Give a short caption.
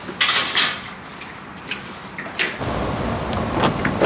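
A few sharp clicks and rattles.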